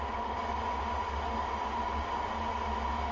opencast / Tagebau Hambach, near Elsdorf, Germany - water pipe, drainage
Regierungsbezirk Köln, Nordrhein-Westfalen, Deutschland, July 2013